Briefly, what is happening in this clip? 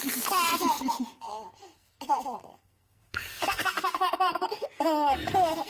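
Baby laughing in bouts of quick giggling pulses while being tickled.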